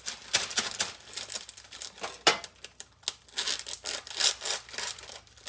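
Plastic seasoning bag crinkling and rustling as it is handled, a run of irregular crackles.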